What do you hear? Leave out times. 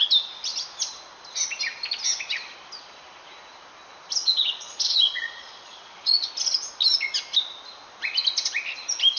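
Male Eurasian blackcap singing.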